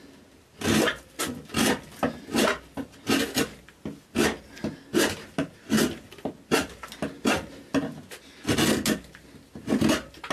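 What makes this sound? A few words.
wood gouge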